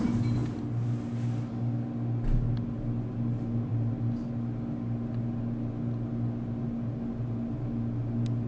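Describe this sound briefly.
Steady low electrical hum inside a hydraulic passenger elevator cab.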